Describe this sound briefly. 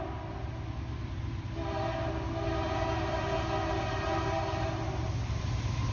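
CSX freight train's diesel locomotives approaching and passing close, a low engine rumble growing steadily louder.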